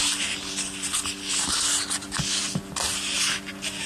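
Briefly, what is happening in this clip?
A sheet of A5 copy paper being folded and creased by hand: irregular paper rustling and fingers rubbing along the folds, in uneven spells.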